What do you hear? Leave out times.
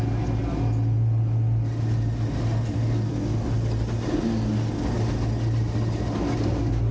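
Rally car's engine running hard, heard from inside the cockpit.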